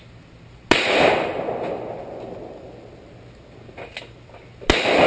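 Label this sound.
revolver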